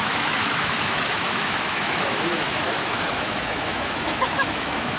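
Steady rushing splash of a park fountain's falling water. Two brief high blips sound about four and a half seconds in.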